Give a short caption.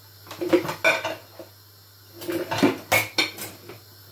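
Dishes, pots and cutlery clinking and clattering in irregular bursts, over a steady low hum.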